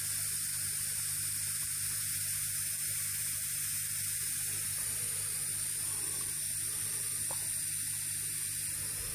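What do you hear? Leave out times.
Air hissing steadily through the valves of a pond-aeration air manifold into clear air lines, over a low steady hum.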